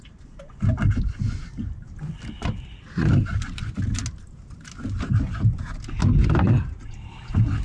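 Irregular small knocks and handling sounds from fishing gear being worked on an outrigger boat's bamboo deck, with one louder knock about six seconds in.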